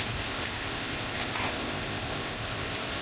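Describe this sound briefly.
Steady hiss and sizzle of a wok of seafood and stock on a high restaurant gas burner.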